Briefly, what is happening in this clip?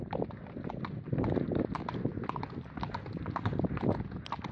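Hooves of ridden horses striking a stony dirt track at a brisk pace: a dense, irregular clatter of hoofbeats.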